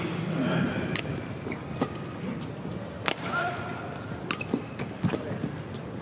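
Feathered shuttlecock struck back and forth by badminton racquets in a fast doubles rally: about six sharp cracks, roughly one a second, irregularly spaced.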